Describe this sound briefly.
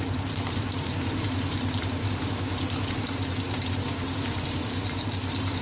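Small dried fish (tuyo) frying in hot oil in a nonstick pan: a steady sizzle with fine crackling throughout. A steady low hum runs underneath.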